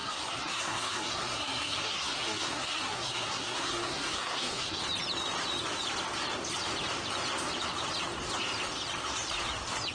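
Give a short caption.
Ducklings pecking and dabbling at grain on the floor of a plastic basin: a steady stream of many small bill taps, with occasional brief high peeps.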